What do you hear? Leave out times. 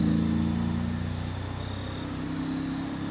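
Exhaust of a 2000 Chevrolet Silverado's 4.8 L V8, its muffler emptied of fiberglass packing, accelerating hard past the microphone.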